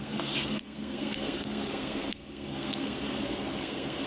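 Steel handcuffs being handled and unlocked with a key: a handful of sharp metallic clicks over a steady room hum.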